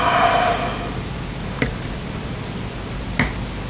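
Sharp clicks of small metal parts while a screwdriver is set to a grip-plate screw on a small pistol frame: a faint click about two seconds in, then a louder one near the end.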